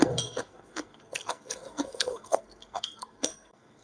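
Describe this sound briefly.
A person gnawing and chewing steamed chicken off the bone with the fingers.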